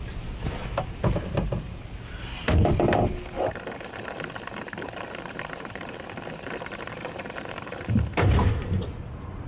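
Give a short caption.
Gear and a door clattering in the cab of a Polaris General side-by-side.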